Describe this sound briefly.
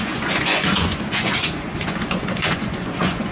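Scattered clicks and knocks of plastic PPR pipe fittings and a socket-fusion heating tool being handled against a shower valve, over a low steady background hum.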